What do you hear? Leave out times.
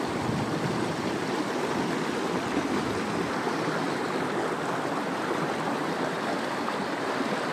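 Shallow mountain river rushing over rocks, a steady water noise.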